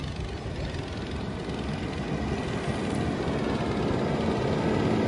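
Wind rushing over the microphone and road rumble from a moving road bike, growing gradually louder as the ride goes on.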